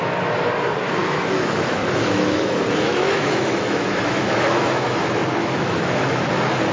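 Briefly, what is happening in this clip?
A field of GM crate late model dirt-track race cars at speed, their V8 engines running hard together in a steady, loud drone.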